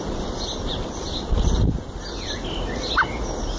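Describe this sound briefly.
Small birds chirping over and over, many short high notes.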